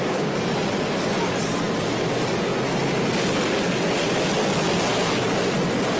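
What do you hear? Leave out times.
Several ice-racing motorcycles running hard around the track, their engines merging into a loud, steady din.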